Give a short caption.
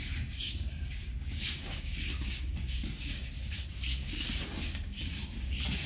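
Many bare feet shuffling, scuffing and slapping on foam judo mats, with gi cloth rustling, as a group drills stepping footwork.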